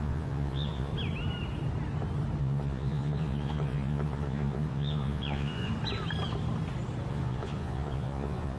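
Birds singing outdoors: a short phrase of arched, whistled notes, heard about a second in and again around five to six seconds. Under it runs a steady low hum, with faint scattered ticks.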